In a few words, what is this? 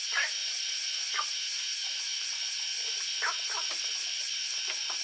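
insects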